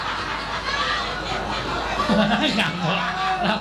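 People laughing and chuckling, with voices talking over the laughter.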